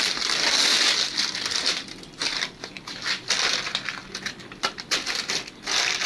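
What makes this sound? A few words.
plastic sheeting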